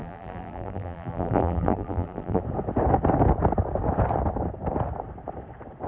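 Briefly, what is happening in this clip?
Hurricane wind and rain battering a phone's microphone: a rough, gusting rush with crackles.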